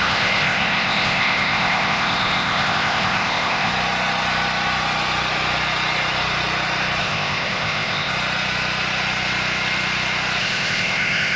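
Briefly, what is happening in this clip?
A Harbor Freight portable generator with a tri-fuel conversion, running steadily on natural gas fed by hose from the house's gas line.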